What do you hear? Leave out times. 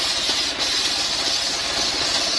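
Homemade circular saw (serkel) driven by a stationary engine, running steadily while its blade rips a coconut-palm (glugu) log; the cutting hiss changes a few times as the log is fed through.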